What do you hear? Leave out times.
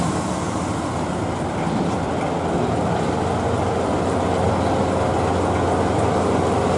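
Diesel engines of queued concrete mixer trucks running steadily.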